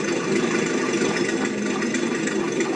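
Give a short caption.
Steady, unchanging mechanical running noise like an engine.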